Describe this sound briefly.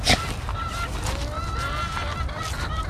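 Birds calling over and over at a distance, a run of short pitched calls, over a low rumble.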